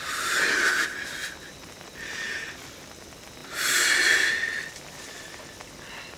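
Breathy exhales of satisfaction after swallows of cold beer, three times: two long, loud sighs with a shorter, softer one between them.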